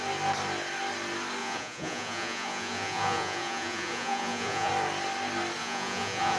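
Vibrator motor on a ten-block concrete-block press running, shaking the mould to compact the mix, with a brief dip about two seconds in.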